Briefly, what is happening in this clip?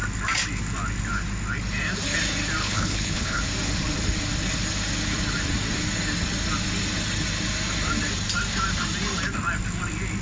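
Lobster boat's engine running steadily with a constant low hum while the trap hauler pulls up rope, with a few sharp knocks and clatter as the trap comes over the rail.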